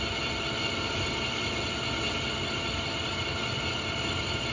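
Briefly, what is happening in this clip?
CNC lathe drilling a deep hole with a twist drill into a spinning metal workpiece.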